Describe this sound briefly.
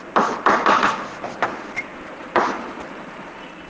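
Chalk writing on a chalkboard.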